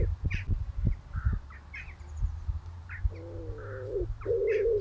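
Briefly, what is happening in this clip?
A pigeon cooing.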